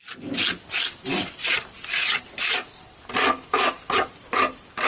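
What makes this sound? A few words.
woodworking tool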